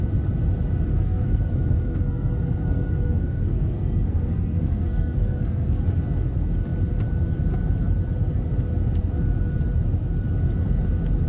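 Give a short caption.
Airbus A320 cabin noise on the landing approach: a steady, even rumble of engines and airflow, with a thin steady whine above it.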